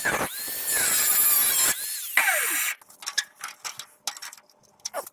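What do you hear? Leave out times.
Rotary cut-off tool slicing through the rusted sheet-steel tail panel of a 1989 Chevy K5 Blazer, cutting out an inspection window. The tool is triggered in about a dozen short bursts, its whine rising as it spins up, holding, and falling away each time, over a harsh metal-cutting rasp.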